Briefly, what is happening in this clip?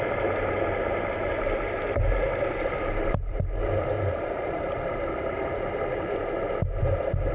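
Muffled underwater sound as a camera is plunged into the sea beside a boat: a steady hum with several fixed tones from the boat's machinery carried through the water, with low thumps and gurgles of water buffeting the housing.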